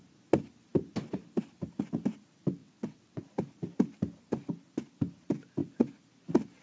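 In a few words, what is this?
knocking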